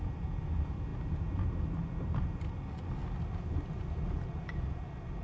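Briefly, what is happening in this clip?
Car driving slowly, heard from inside the cabin: a steady low rumble of engine and tyres.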